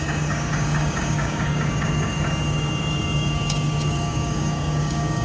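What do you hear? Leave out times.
A steady low electrical hum, with a few faint clicks from the plastic OCA film being peeled and handled.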